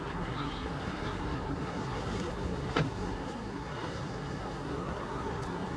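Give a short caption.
Steady running noise of a car's engine and tyres on the road.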